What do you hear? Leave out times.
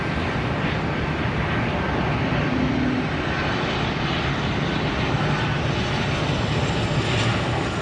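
Boeing 737-900ER's CFM56-7B turbofan engines running on final approach, a steady jet rumble that grows a little louder as the airliner comes closer.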